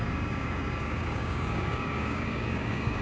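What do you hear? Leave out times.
Steady background hum and hiss with no distinct event, unchanging throughout.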